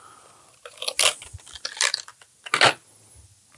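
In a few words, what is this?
plastic packaging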